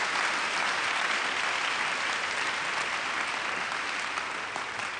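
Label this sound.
applause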